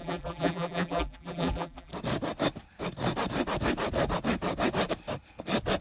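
A rasp worked back and forth through a drilled hole in a beech block, rasping the wood in quick repeated strokes with short pauses between runs. It is smoothing a row of drill holes into the eye of a toy axe head.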